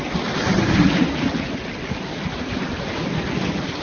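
Sea waves washing, with wind buffeting the microphone; a louder rush swells about a second in.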